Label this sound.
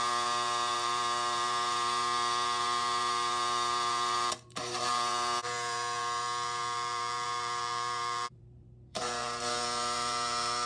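toy train accessory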